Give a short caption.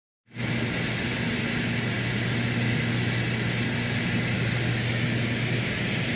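A small propeller aircraft's engine and airflow drone steadily in flight, heard from inside the cabin.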